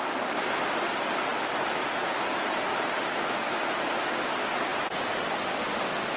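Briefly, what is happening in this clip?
The Rhine rushing through rocky rapids above the Rheinfall.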